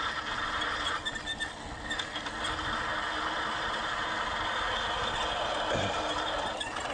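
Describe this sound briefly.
Electric mountain bike rolling steadily along a paved path at cruising speed: a constant hum of knobby tyres on asphalt mixed with a steady whine from the motor and drivetrain.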